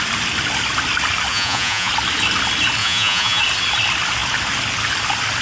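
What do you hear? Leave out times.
Flowing water running steadily.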